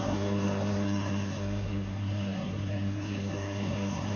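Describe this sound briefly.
Yamaha outboard motor running steadily at speed, a loud, even drone over the rush of the churning wake.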